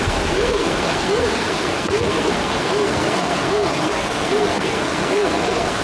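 A soft, low hooting call repeated about every 0.8 seconds, each note rising and falling in pitch, over quiet countryside background, with a faint click about two seconds in.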